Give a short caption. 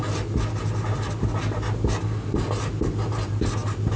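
Pen writing and drawing: scratchy strokes across a surface with several sharp taps, over a steady low hum.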